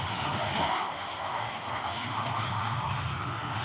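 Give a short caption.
A Mikoyan MiG-29 fighter's twin turbofan engines giving steady jet noise as it flies its display, with people talking underneath.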